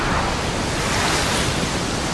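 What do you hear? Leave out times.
Loud rushing noise like breaking surf.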